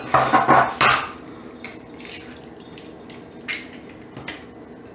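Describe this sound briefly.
Eggs being cracked on the rim of glass bowls.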